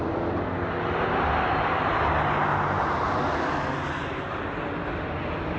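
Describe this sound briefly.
Road cars being driven hard through a race-track corner: engines and tyres rushing past.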